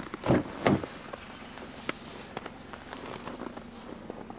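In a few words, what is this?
thumps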